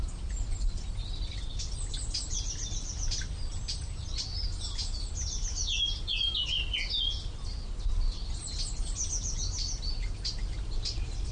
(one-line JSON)
{"title": "corner Barr Lane, Chickerell, by stream", "date": "2011-04-10 14:48:00", "description": "spring, stream, birds, Barr Lane, Chickerell", "latitude": "50.63", "longitude": "-2.51", "altitude": "18", "timezone": "Europe/London"}